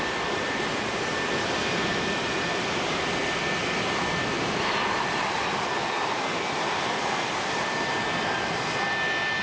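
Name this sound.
airliner engine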